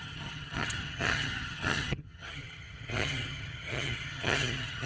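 Dirt bike and quad engines running and revving in repeated short rises and falls of pitch, with a sharp click about two seconds in.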